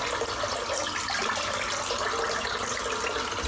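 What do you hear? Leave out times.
Bathroom tap running into a sink, with a few small knocks and clicks over it.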